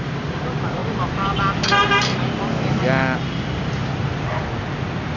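Steady street traffic noise with a vehicle horn sounding briefly, about one and a half seconds in, and voices nearby.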